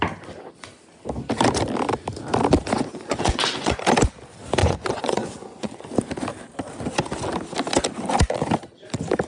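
Rustling and rubbing handling noise from a phone being moved around, broken by a scatter of sharp knocks and clicks.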